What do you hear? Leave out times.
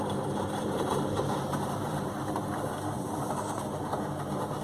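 Beko front-loading washing machine tumbling a wet load, with a steady motor hum under the splash and slosh of water and laundry in the drum and scattered light clicks.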